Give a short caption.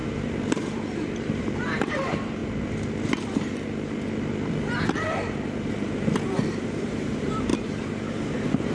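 Tennis rally on grass.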